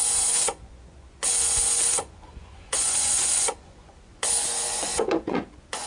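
Hornady Lock-N-Load Sonic Cleaner running its degas program, pulsing its ultrasonic transducers on and off to drive air bubbles out of fresh vinegar-and-water solution: a hissing buzz about three-quarters of a second long, repeating every second and a half with quiet gaps between. Just after five seconds in, a few knocks as the lid is set on the tank.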